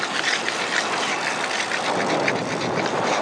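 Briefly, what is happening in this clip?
Wind rushing over the microphone of a camera mounted on a moving bicycle.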